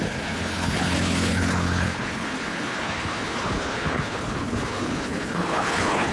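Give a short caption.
Highway traffic passing.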